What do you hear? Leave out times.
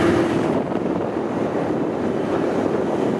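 Longtail boat's engine running steadily under way over a rush of wind and water.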